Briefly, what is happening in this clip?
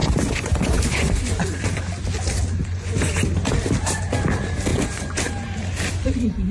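Irregular footsteps and scuffs on dry, gravelly dirt: a person walking, with a young goat kid stepping about alongside.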